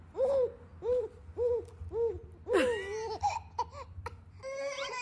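Baby laughing: a run of short, evenly spaced laughs about two a second, then a longer, louder laugh.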